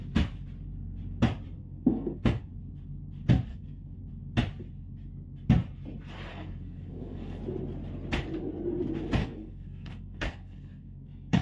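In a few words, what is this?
fish handling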